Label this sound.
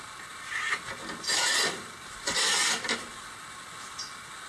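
ceramic tile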